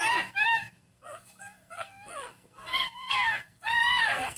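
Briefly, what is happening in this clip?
Chihuahua puppies howling and crying in many short, high, wavering calls.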